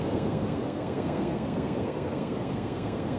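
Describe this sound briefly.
Rough sea surf breaking over and washing around coastal rocks: a continuous rush of churning white water.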